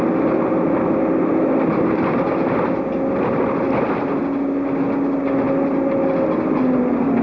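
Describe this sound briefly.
Bus engine and transmission running on the move, heard from inside the cab.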